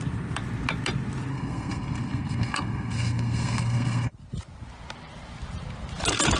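A steady low hum with several sharp clicks in the first part. Near the end, a short burst of clattering as the folding electric wheelchair's aluminium frame is folded.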